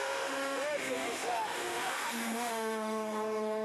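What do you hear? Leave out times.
Peugeot hatchback race car engine accelerating hard uphill. Its pitch climbs steadily and falls sharply at each gear change, several times over.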